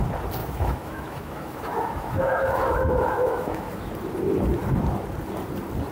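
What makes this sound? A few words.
pigeon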